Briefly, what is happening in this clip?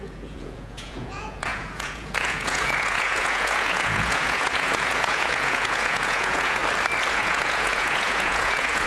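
Audience applause: a few scattered claps.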